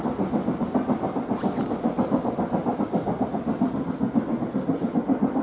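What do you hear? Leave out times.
Exhaust beats of the LMS Black Five two-cylinder steam locomotive 45407, coming in a rapid, even rhythm as it works the Jacobite train up to the summit of a bank.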